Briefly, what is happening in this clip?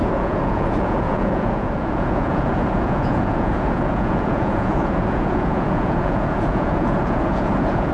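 Steady in-flight cabin noise of a Boeing 777-300ER at cruise, an even rushing of engine and airflow noise.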